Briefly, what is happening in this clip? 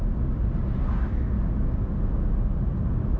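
Steady low rumble of a car cruising on a highway, its engine and tyre noise heard from inside the car, with no change in speed.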